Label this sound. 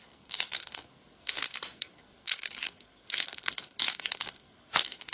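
clay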